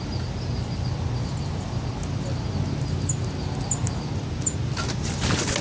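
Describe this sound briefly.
A small bird's wings flapping as it comes and goes from a wooden barrel rim.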